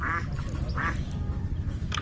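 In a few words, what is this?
duck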